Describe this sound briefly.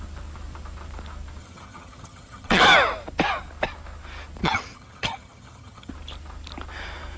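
A man coughing.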